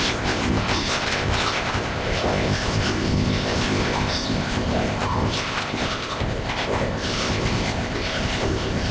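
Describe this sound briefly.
Covered hopper grain cars of a freight train rolling past close by: a steady rumble of steel wheels on rail with rapid clicking over rail joints, and brief high wheel squeals now and then.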